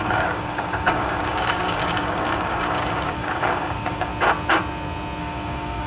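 Holset HE300VG electric turbo actuator's motor driving the sector gear through its calibration sweep: a faint steady whirr over a hum, with a few light clicks, easing off about five seconds in.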